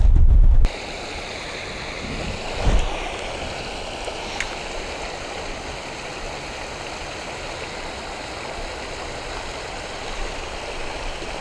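Creek water spilling over a small weir, a steady rushing. It opens with a loud low rumble that cuts off abruptly after about a second, and there is a thump about two and a half seconds in and a single sharp click near four and a half seconds in.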